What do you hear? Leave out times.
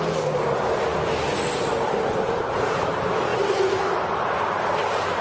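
Steady, loud rushing of wind and highway road noise, with a faint low drone running under it.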